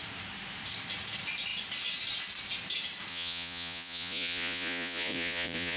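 Hot oil sizzling and hissing steadily in a steel wok over a gas burner as a ladle stirs it.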